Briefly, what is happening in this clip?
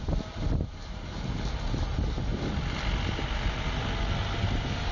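Vehicle running along a road, heard from inside: a steady low rumble of engine and road noise with wind buffeting the microphone in irregular gusts.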